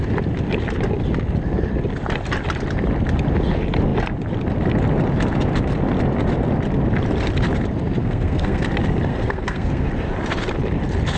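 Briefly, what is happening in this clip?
Santa Cruz V10 downhill mountain bike riding fast down a rough dirt trail. Tyres roll over dirt and dry leaves while the chain and frame rattle and knock over bumps. Heavy wind rumble lies on the action camera's microphone throughout.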